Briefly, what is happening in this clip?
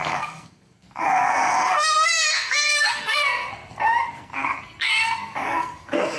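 Dogs whining and yipping.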